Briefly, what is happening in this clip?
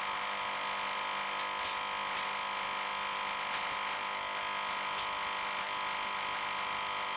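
Refrigerant compressor's single-phase electric motor buzzing loudly and steadily under power. Its thermal overload switch is bypassed, and its stator windings are overheating toward burnout.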